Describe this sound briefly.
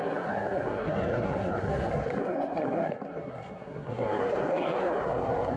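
Skateboard wheels rolling over a concrete skatepark surface.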